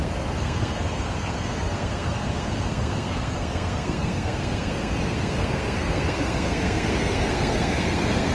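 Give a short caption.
Steady rushing noise of the Montmorency Falls waterfall.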